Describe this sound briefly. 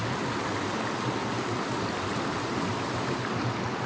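Small rocky mountain creek running over boulders and small cascades: a steady, even water sound.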